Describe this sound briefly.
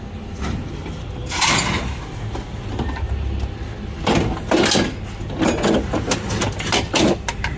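Scrap metal and parts knocking and clanking as they are pulled out of the back of a van and handled.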